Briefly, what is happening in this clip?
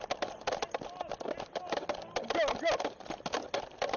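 Police body camera jostled on a running officer.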